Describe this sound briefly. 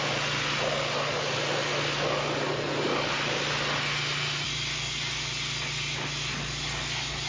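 Pressure washer running steadily, its water jet hissing against a painted steel tractor part and blasting off paint and rust loosened by electrolysis, over a steady low hum from the washer.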